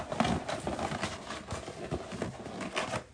Sound effects > Objects / House appliances
Cardboard box being handled. I created the sound.